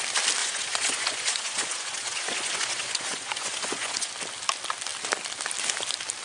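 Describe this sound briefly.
Rain falling on the woods and the leaf-covered ground: a steady hiss with many separate drops ticking.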